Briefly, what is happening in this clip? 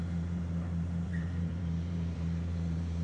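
Long-reach demolition excavator's diesel engine running steadily, with crashes of masonry and debris falling as the building wall is pulled down.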